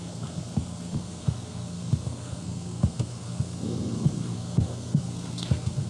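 Steady low electrical hum, with scattered light clicks and knocks at irregular intervals.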